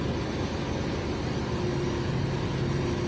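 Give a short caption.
Cabin sound of a LiAZ 5292.67 city bus on the move.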